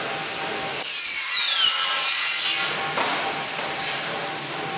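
Automatic aluminium profile cutting saw running with its circular blade cutting the aluminium profile. A high whine falls in pitch for about a second, starting a second in, over a steady machine hum.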